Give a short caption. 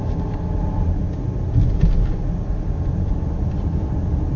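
Interior cabin noise of a Volvo XC90 D5 on the move: a steady low rumble of tyres and its four-cylinder twin-turbo diesel at cruising speed.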